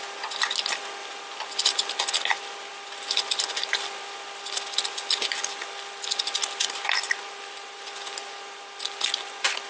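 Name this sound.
fabric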